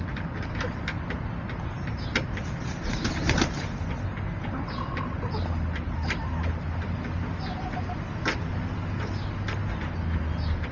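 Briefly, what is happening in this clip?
Backyard hens making low, cooing murmurs and a few soft clucks, with scattered sharp taps and clicks.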